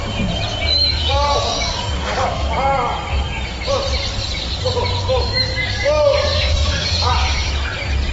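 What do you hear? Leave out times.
A man's repeated laugh-like hooting calls, made to scare monkeys away, with birds chirping.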